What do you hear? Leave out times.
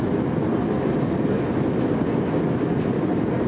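Steady cabin noise inside an Airbus A300 airliner climbing after takeoff: its jet engines and the air rushing past the fuselage make an even, deep roar.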